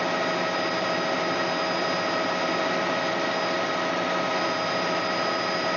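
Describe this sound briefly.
Helicopter in steady flight heard from inside the cabin: a constant loud drone of engine and rotor, with several steady high whining tones held throughout.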